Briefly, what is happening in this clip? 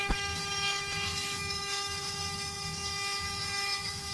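Four-head Windcam CNC wood carving router cutting a relief into a wooden block: the spindles give a steady high whine at one unchanging pitch with overtones, over a low rumble of cutting.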